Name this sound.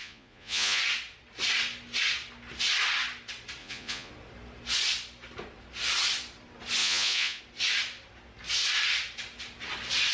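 broom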